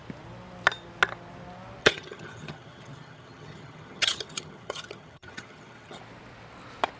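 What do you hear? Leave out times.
Small hatchet splitting kindling: sharp knocks of the steel blade striking and biting into wood, at irregular intervals and sometimes several in quick succession.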